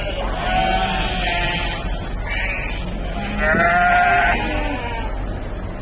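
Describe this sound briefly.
A flock of Île de France sheep bleating, many separate calls one after another and now and then overlapping.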